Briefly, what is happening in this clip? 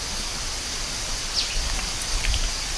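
Woodland ambience: a steady high insect drone.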